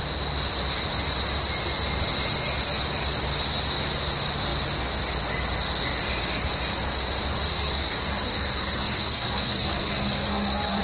種瓜路, 埔里鎮桃米里, Taiwan - Early morning
Cicada sounds, Bird calls, Early morning
Zoom H2n MS+XY
Puli Township, Nantou County, Taiwan